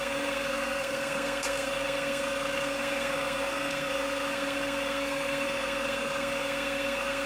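Steady electrical background hum, a constant low tone over faint hiss, with one small click just under one and a half seconds in.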